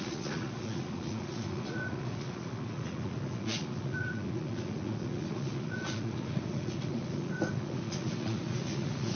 In a articulated bus from Valkenswaard to Eindhoven
Valkenswaard, The Netherlands, February 2012